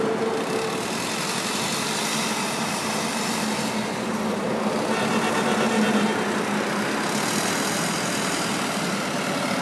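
Wheel loader's diesel engine running steadily as it works, with a low hum that swells around the middle and again near the end as the machine lifts its bucket of sand.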